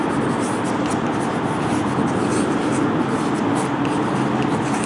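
Chalk scratching on a chalkboard as words are written: a run of short, irregular strokes, over a steady background hiss.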